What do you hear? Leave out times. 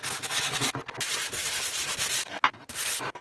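Sandpaper rubbed by hand over the painted steel of a shashlik maker's panel, sanding off the old paint.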